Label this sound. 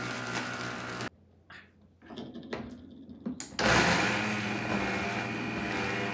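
blender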